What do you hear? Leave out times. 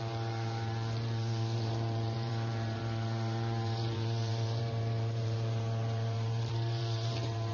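Petrol brush cutter engine running at a steady high speed.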